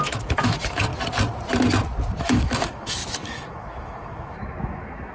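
Rubber air intake duct being bent, wiggled and pulled free of a Fiat Idea's engine bay: a run of irregular clicks, knocks and rubbing, with two louder knocks around one and a half and two and a half seconds in, then quieter from about three and a half seconds in.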